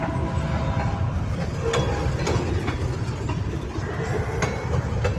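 Freight train cars rolling past with a steady low rumble, and a few sharp clacks of steel wheels striking rail joints.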